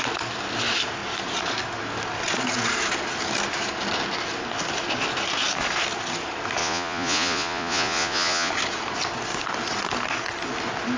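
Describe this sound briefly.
Crisp paper rustling and crinkling as the pages and tucked tags of a handmade paper journal are handled and turned, coming in irregular bursts with occasional sharp ticks.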